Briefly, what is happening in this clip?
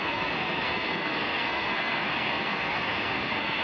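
Loaded coal hopper wagons of a freight train rolling past at speed: a steady loud rumble and clatter of wheels on the rails, with a faint high ringing running through it.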